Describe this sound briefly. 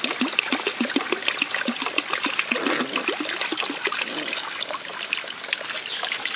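Puppies eating rice from a trough: dense, quick wet smacking and chewing.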